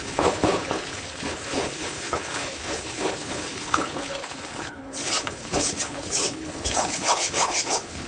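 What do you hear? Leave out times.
Egg podimas sizzling in a frying pan while a flat metal spatula scrapes and stirs it against the pan in quick irregular strokes.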